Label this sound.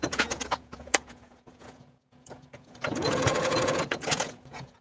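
sewing machine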